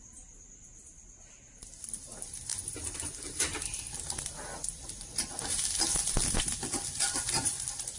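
Shallots and spices sizzling in a spoonful of hot oil in a small stainless steel pan, with a metal spoon stirring and scraping against the pan. The sizzle starts abruptly about one and a half seconds in, after a quiet start.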